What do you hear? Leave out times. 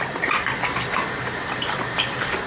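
Mushrooms frying in oil in a pan: a steady sizzle with irregular small crackles and pops throughout.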